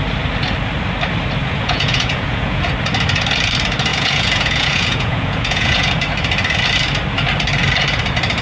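An engine running steadily under metallic clanking and rattling from the steel parts of a hydraulic cattle squeeze chute being worked by hand; the clatter starts about one and a half seconds in and comes in uneven bursts.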